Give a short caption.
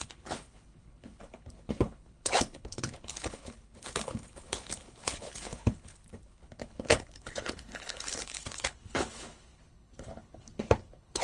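Plastic shrink wrap and foil trading-card packs crinkling and tearing as they are handled and pulled open by hand, with many irregular sharp crackles.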